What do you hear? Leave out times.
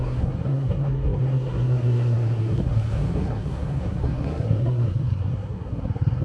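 Motorcycle engine running steadily beneath the rider, its low hum rising and falling as it rides and slows through stop-and-go city traffic, with the noise of surrounding cars and scooters.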